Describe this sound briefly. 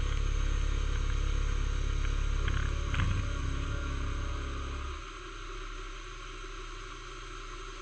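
Milling machine cutting an aluminium block with an end mill: the spindle motor runs steadily while the cutting noise swells and drops in stretches as the cutter feeds through the metal.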